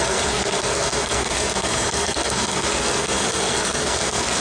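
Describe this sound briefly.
Whole sardines sizzling on aluminium foil in a pan: a steady hiss dotted with frequent small crackles and pops of spitting fat and juices.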